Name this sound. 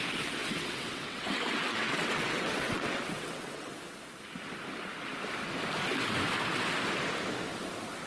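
sea waves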